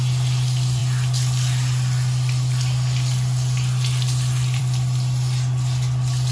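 Handheld shower sprayer running steadily, water spraying onto a wet dog and a tiled shower floor during a rinse, over a steady low hum.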